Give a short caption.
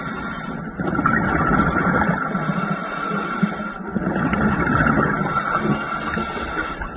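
Scuba diver breathing through a regulator underwater: a hiss on each inhale.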